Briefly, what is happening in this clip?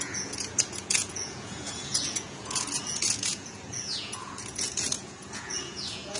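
Moringa (drumstick) leaves being stripped by hand from their stems into a bamboo tray: a run of small crisp clicks and rustles as leaflets snap off.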